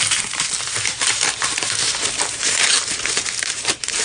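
Padded mailer envelope being torn open and handled by hand: irregular crinkling, rustling and tearing of the paper packaging.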